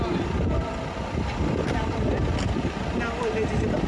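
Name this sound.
vehicle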